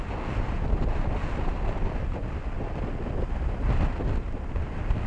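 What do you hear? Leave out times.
Strong wind buffeting the microphone: a steady, gusty low rumble.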